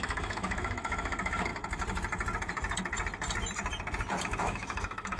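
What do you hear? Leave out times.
Powertrac farm tractor's diesel engine running while pulling a rear-mounted implement through soil.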